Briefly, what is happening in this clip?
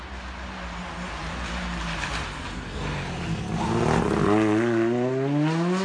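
Ford Fiesta rally car approaching at speed and passing close by. Its engine rises from a distant rumble to a loud, climbing note as it accelerates.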